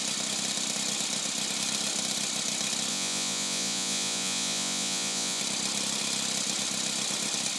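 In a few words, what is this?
model aircraft engine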